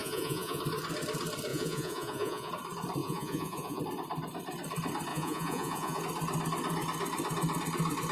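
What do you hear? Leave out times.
Diesel engine of road-construction machinery running steadily, a low even drone.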